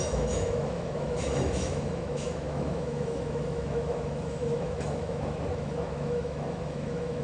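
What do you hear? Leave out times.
MTR C-train metro car running through a tunnel, heard from inside the cabin: a steady rumble with a steady whine.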